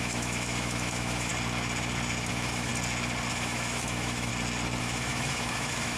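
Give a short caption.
Microwave oven running, a steady electrical hum under a constant hiss.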